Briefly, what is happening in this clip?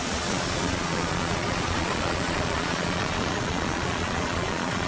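Disinfectant sprayer running with a steady, unbroken hiss of pressurised spray and a low mechanical rumble underneath.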